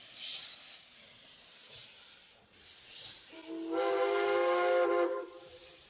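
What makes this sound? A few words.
steam locomotive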